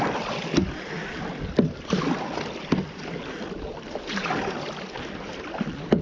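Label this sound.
kayak paddling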